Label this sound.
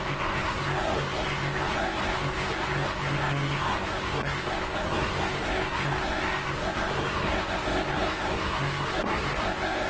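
soundtrack hiss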